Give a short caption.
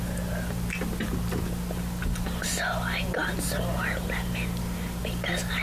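Instant noodles being chewed close to the microphone.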